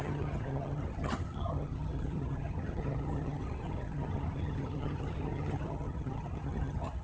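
Steady low rumble of a SEPTA Market-Frankford Line subway car heard from inside the car as the train pulls away from the station after the doors close, growing slightly louder near the end.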